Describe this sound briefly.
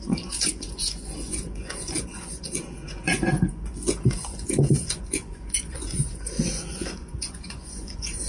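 Fork and knife clinking and scraping against plates and a salad bowl during a meal, in scattered short knocks.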